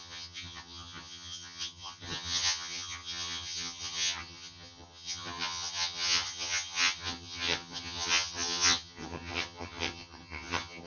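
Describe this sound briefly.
Close-miked chewing of a lettuce wrap of spicy stir-fried pork with bean sprouts.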